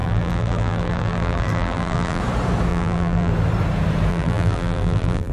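Road traffic on a city street: a motor vehicle's engine hum under the rush of passing cars, swelling about one and a half to two and a half seconds in. It cuts off suddenly near the end.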